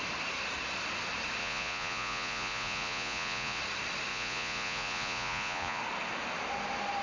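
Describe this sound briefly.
Steady rushing of lazy-river water, with spray and falling water splashing onto the river, heard as a continuous even noise.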